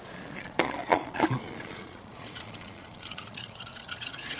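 Engine oil draining from a Polaris Sportsman 500 HO's crankcase drain hole and dripping into a drain pan, with a patter of drips that thickens from about three seconds in. Three sharp knocks sound about a second in.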